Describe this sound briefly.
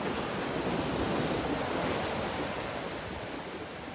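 Ocean surf washing onto the beach as a steady rushing noise.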